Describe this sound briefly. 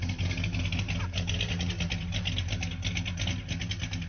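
A Ford big-block V8 runs at a steady idle while its cooling system is being flushed with water.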